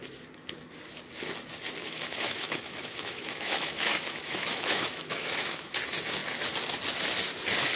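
Tissue paper packing crinkling and rustling by hand as a box is unpacked, an irregular crackle with many small snaps that starts about a second in.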